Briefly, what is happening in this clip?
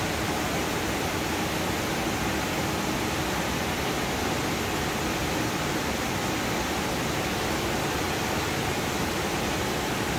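Ore-grinding mills running: a loud, steady noise with a faint steady hum in it.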